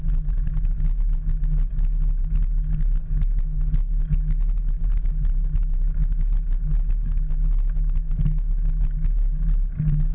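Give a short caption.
Bicycle ridden fast over a rough lane, heard through a handlebar-mounted camera: a steady low rumble with frequent small clicks and rattles.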